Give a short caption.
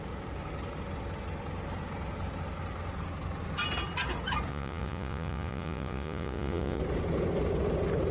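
2003 New Holland TS100 tractor's diesel engine idling steadily.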